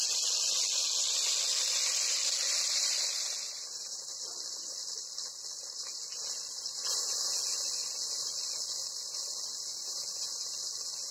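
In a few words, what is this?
frying food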